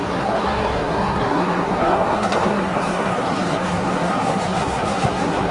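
Steady low engine drone, with a faint low hum that firms up about halfway through.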